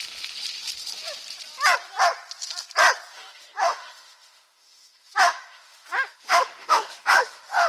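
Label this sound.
dog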